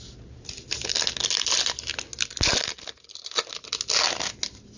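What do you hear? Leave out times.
A Topps Chrome Update trading-card pack's foil wrapper being torn open and crinkled, in several short rustling bursts.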